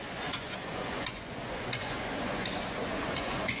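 Turkish ice cream vendor's long metal paddle knocking and clanking against the metal ice cream tubs, about five sharp knocks at uneven intervals over a steady street-noise haze.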